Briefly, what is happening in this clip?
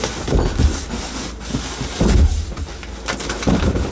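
A taped cardboard shipping box being opened by hand: tape cut and pulled off, the cardboard scraping and rustling in short separate bursts.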